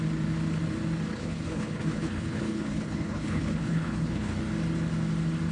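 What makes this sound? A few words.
engine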